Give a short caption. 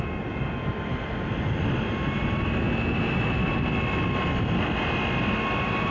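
Heavy military truck running as it drives slowly along a dirt track: a steady, loud low rumble with a faint whine above it.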